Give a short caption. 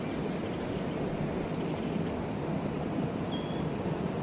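Steady rushing outdoor noise, even and unbroken. A few faint, high, rapid trills come through it at intervals.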